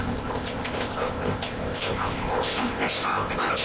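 Labrador retriever panting in short, quick breaths, faint at first and a little louder near the end.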